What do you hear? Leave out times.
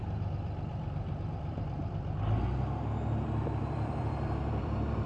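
Oliver 1800 tractor engine running steadily.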